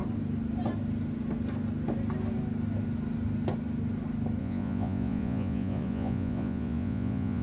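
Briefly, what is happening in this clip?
A steady low engine hum runs throughout.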